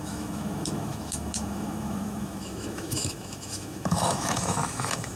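Handling noise: three sharp clicks about a second and a half to a second in, then about a second of rustling and clatter ending in another click near the end.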